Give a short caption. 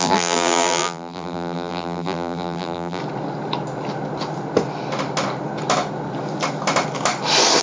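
Ramen noodles being slurped into the mouth.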